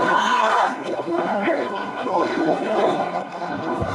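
Crowd of people chattering, many voices talking at once, with one voice standing out louder in the first second.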